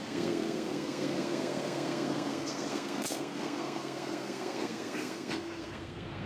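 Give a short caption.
Street traffic with people talking in the background, the words not made out.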